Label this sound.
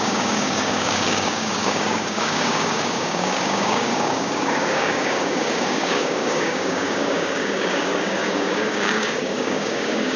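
race car engines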